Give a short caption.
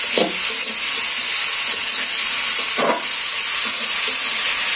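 Shredded vegetables sizzling steadily as they fry in a wok, with three short stirring strokes of a metal spatula.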